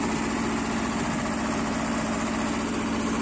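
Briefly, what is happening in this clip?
Lombardini 5LD-825-2 two-cylinder air-cooled diesel of a BJR F 3800 compact tractor running steadily under load while pulling a box blade over a dirt track.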